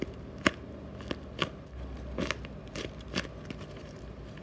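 Homemade paper squishy stuffed with plastic trash bags crinkling as it is squeezed in the hands, with about eight short, sharp crackles spread irregularly.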